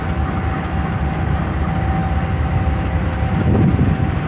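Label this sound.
diesel locomotive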